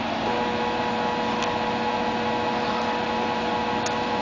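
Stepper motor driven by an Arduino through a simple BC547 transistor driver, stepping at a steady rate: a steady whining tone starts about half a second in and holds, over a constant hiss.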